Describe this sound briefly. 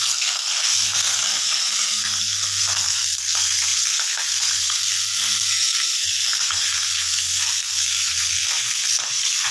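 Tamban (sardines) frying in hot oil in a wok, a steady loud sizzle, with a spatula turning the fish in the pan.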